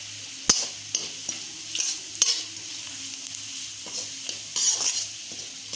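Chopped onions frying in oil in a steel kadai, a steady sizzle, while a slotted metal spatula stirs and scrapes against the pan with sharp clinks, the loudest about half a second in.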